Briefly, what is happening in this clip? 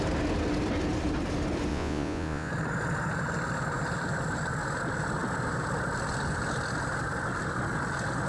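Class 31 diesel-electric locomotive 31601 under way, heard from its cab side window: its English Electric diesel engine and wheels on the rails making a loud, steady drone with a steady hum, echoing in a tunnel.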